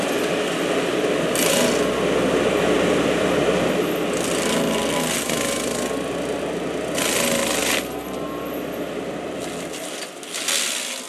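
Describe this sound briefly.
FAE SCL/EX/VT excavator-mounted stump grinder running, its toothed rotor grinding into wood and soil with a steady grinding din broken by repeated sharp bursts of chips striking. Short rising whines come through several times over it.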